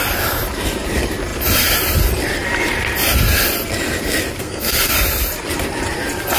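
Hard breathing of a cyclist climbing uphill, with several hissing breaths a second or two apart over a low wind rumble on the microphone.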